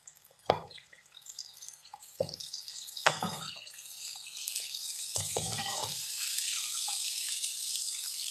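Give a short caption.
Chillies, onion, garlic and tomato frying in hot oil in a wok: a steady high sizzle.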